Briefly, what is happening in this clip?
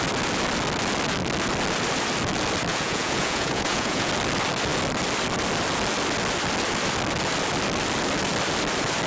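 Loud, steady wind rushing over the microphone of a camera on a motorcycle moving at road speed, a constant roar that covers the engine and tyre sound.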